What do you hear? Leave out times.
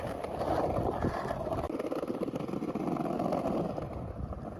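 Skateboard wheels rolling over paving slabs, a steady rolling rumble with a couple of faint knocks early on.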